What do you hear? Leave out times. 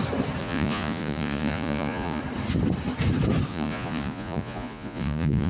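A double-deck CityElefant electric multiple unit running over a level crossing.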